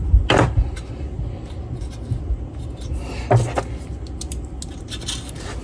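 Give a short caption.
Scattered metal clicks and clinks of locking pliers gripping and working a part on the cylinder of a Stihl TS 700/800 cut-off saw.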